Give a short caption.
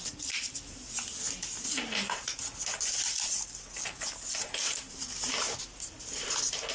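Sheet of 80 g/m² orange printer paper being folded by hand: soft rustling broken by frequent short, sharp crinkles and clicks as a layer is opened out and creases are pressed flat.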